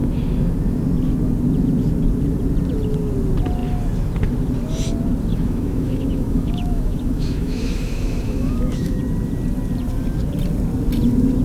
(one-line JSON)
{"title": "Unnamed Road, Louth, UK - grey seals soundscape ...", "date": "2019-12-03 10:14:00", "description": "grey seals soundscape ... generally females and pups ... parabolic ... bird calls ... skylark ... crow ... redshank ... pied wagtail ... linnet ... starling ... pink-footed geese ... all sorts of background noise ...", "latitude": "53.48", "longitude": "0.15", "altitude": "1", "timezone": "Europe/London"}